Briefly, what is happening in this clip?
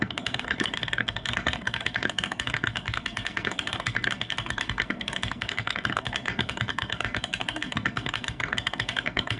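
Fast, continuous typing on a mechanical keyboard with stock Gateron Smoothie linear switches in an acrylic top-mount case, no foam and a three-layer tape mod, the keystrokes clicking in a dense, even stream.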